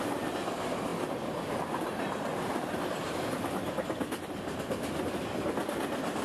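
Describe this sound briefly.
Intermodal freight cars carrying truck trailers rolling past: steady, loud wheel-on-rail noise with the clickety-clack of wheels over the rail joints.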